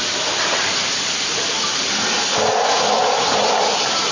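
Water sloshing and splashing as a polar bear swims through its pool, over a steady hiss. The splashing swells for about a second, a little after halfway.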